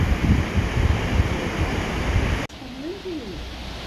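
Wind buffeting the microphone over the rushing water of a cruise ship's churning wake, a fluctuating rumbling noise. About two and a half seconds in, it cuts off abruptly to a much quieter hiss.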